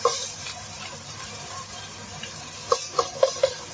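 Shallots and tomato paste sizzling gently in a nonstick wok while a spatula and chopsticks stir and scrape through them. There is a sharp knock against the pan early on and a quick run of four knocks near the end.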